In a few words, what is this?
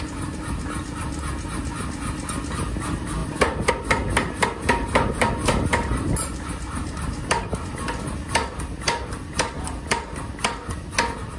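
power hammer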